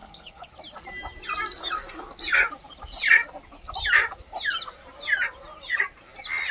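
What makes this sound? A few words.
chicken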